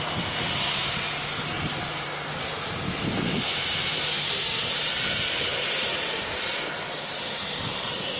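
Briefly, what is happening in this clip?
Class 66 diesel locomotive and its freight train moving away along the track: a steady drone of engine and wheels on rail that stays fairly even throughout.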